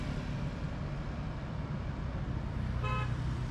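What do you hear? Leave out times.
City street traffic: engines and tyres passing in a steady rumble, with several vehicle horn toots scattered through.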